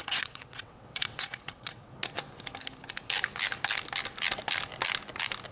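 Ratcheting screwdriver clicking as screws are driven into a GM power door lock actuator's motor cover. The clicks are scattered at first, then come in a quicker run in the second half.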